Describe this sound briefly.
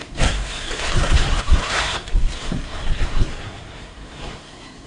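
Foil wrapper of a Panini Select baseball card pack being torn open and crinkled.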